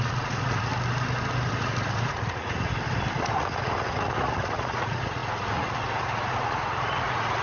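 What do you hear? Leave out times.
Engine of a small vehicle running steadily while it is ridden along a road.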